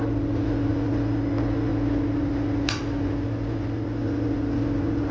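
A steady mechanical hum with a constant low tone, and a few light taps of a utensil on a wooden cutting board, the sharpest about two and a half seconds in.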